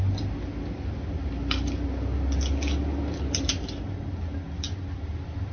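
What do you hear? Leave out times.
Chewing with a full mouth.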